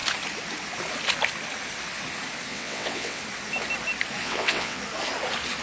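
Steady rush of a rocky forest stream, with scattered clicks and crunches of footsteps on stones and gravel.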